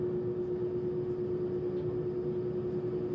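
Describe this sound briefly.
Airbus A320 jet engines running steadily, heard from inside the cabin.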